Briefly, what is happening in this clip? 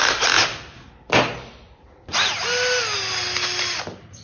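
Clicks from a plastic drill-bit case and a keyless chuck being handled and tightened, with two brief spins of the drill motor.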